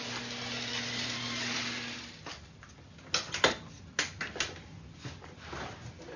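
A car engine running steadily, cutting off about two seconds in. Then a series of sharp clicks and knocks as the door of an MGB roadster is opened and handled.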